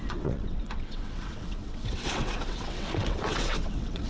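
Bags being handled and lifted out of a car boot: a few short rustles and soft knocks, the loudest about three and a half seconds in, over a steady low hum.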